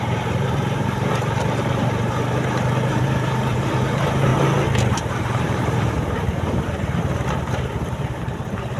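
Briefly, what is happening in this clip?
Motorcycle engine running steadily on the move, with tyres crunching and clicking over a wet gravel road.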